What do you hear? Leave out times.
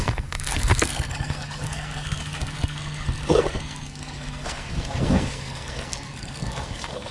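Low steady hum of a bass boat's motor, stepping in pitch a couple of times, with scattered knocks and clicks on the boat.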